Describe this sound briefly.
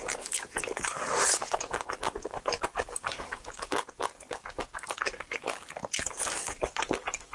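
Close-miked eating of glazed cola chicken wings.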